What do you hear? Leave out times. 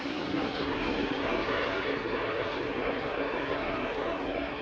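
Airbus A380-841 airliner on final approach, its four Rolls-Royce Trent 900 turbofans running with a loud steady jet roar as it passes low overhead.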